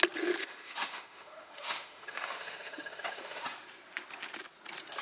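Airsoft electric guns firing in bursts, a rapid mechanical rattle with a thin whine, about two seconds long from around the middle and again near the end, amid scattered sharp clicks.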